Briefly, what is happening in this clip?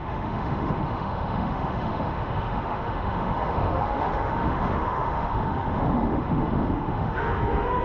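Steady road traffic noise.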